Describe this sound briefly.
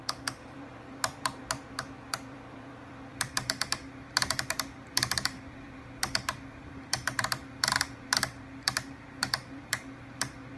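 Detented rotary knob of a Garmin GNC 300XL avionics GPS/comm being turned, stepping the backlight level up. It gives sharp clicks, some single and some in quick runs of several, over a faint steady electrical hum.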